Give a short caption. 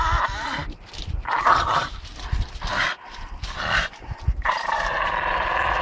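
Dogs growling in repeated bursts while gripping and tugging a rag tied to a hanging branch.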